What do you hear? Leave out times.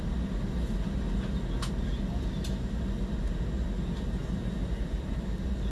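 Airbus A320 jet engines and airframe rumbling steadily, heard from inside the passenger cabin while the airliner rolls slowly on the ground.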